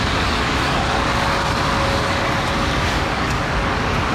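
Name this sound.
bus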